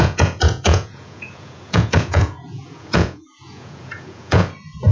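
Computer keyboard keystrokes: a quick run of four clicks, then another run of four a second later, then single strokes spaced out, as digits and dots are typed.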